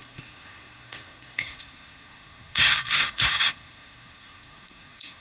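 LEGO plastic bricks clicking as small plates are pressed together and handled, a few single clicks with a short burst of clattering about three seconds in.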